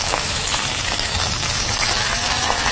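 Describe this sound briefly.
Kangkong (water spinach) leaves sizzling faintly in a little hot oil in a frying pan as they wilt, with a few light ticks.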